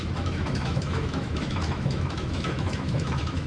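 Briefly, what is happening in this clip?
Overhead line shafting and flat belts of a steam-powered machine shop running: a steady low drone with a dense, fast ticking over it.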